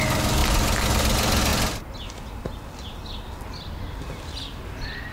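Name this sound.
birds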